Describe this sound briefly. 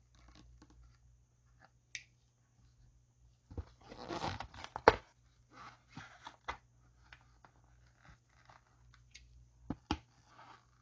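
Cardboard packaging being handled and pulled apart.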